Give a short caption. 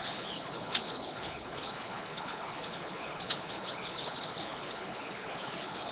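Forest ambience.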